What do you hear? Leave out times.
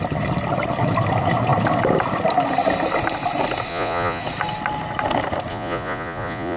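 A scuba diver breathing through a regulator underwater.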